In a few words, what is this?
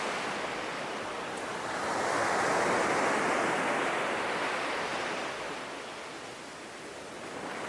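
surf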